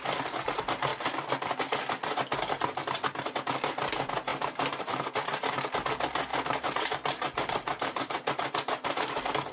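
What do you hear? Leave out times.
Plastic toy racing game clacking rapidly and without a break as its two push buttons are hammered by hand, sending the pup figures and small gumballs along its tracks.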